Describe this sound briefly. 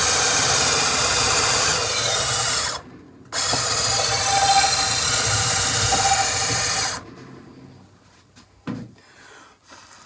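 Cordless drill spinning a hickory dowel as it is forced through a steel dowel die, the die shaving the wood down to 3/8 inch.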